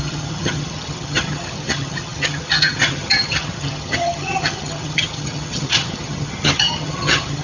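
Wooden chopsticks clicking and scraping on a ceramic plate while picking up coleslaw, with soft crunching as the cabbage slaw is chewed. The clicks are light and irregular.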